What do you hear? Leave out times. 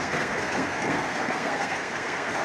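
Heavy rain falling steadily on a zinc (corrugated metal) roof: a dense, even hiss full of fast, close drop ticks, with no let-up.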